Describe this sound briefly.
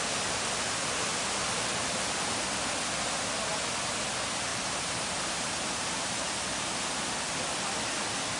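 Waterfall pouring over rock into a pool: a steady, loud rush of white water, mostly hiss with little low rumble.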